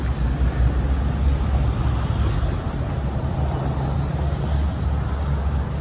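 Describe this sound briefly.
A vehicle engine running steadily at low revs, a deep even rumble.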